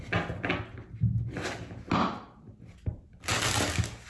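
A deck of tarot cards being shuffled and handled, with short papery rustles. There is one sharp knock of the deck on the table about halfway, then a quick dense riffle of cards near the end.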